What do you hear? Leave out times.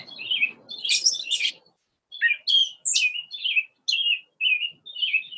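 Small birds chirping and twittering almost without break, in quick runs of short high notes with brief pauses.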